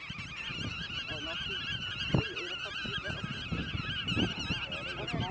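A dense, steady chorus of many birds calling at once, their wavering nasal calls overlapping without a break. Low thumps of wind buffet the microphone.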